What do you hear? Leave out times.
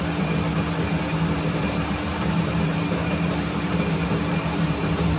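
Steady low machine hum, a constant drone that does not change.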